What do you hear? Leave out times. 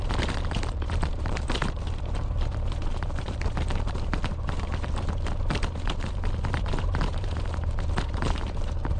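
Honda XL700V Transalp's V-twin engine running under way on a gravel road, with heavy wind buffeting on the microphone and many short knocks from the rough surface.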